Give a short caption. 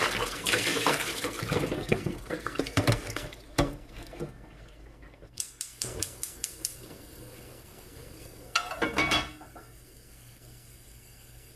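Kitchen tap water running into a stainless steel sink over raw chicken pieces in a plastic colander, in two long runs, with the clatter of the chicken and colander being handled between them.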